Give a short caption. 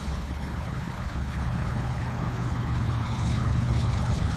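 Freight trains passing close by.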